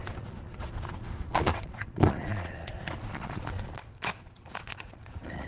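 Plastic bubble mailer being slit and pulled open by hand: crinkling and crackling of the plastic and its bubble-wrap lining, with a few sharper crackles.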